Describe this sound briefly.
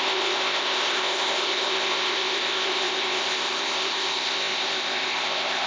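Corded 10-inch table saw running steadily at full speed while a board is ripped along the fence with a push stick.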